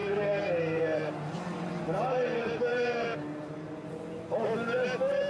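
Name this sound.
race car engine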